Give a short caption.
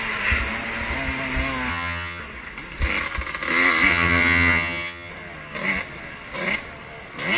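Motocross bike engine heard onboard, revving up and dropping back again and again as the rider works the throttle and gears.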